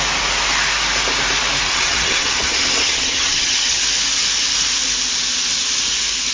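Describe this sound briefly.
N-gauge model trains running on the track: a steady rushing whir of the small motors and wheels on the rails.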